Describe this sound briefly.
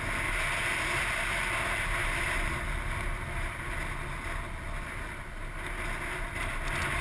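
Dirt bike riding over a rocky dirt track, heard from a helmet camera: wind rushing over the microphone with the engine running underneath.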